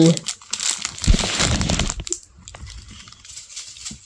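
Clear plastic food packaging crinkling as a wrapped cake is handled, with a single thump a little over a second in; the crinkling then turns faint and sparse.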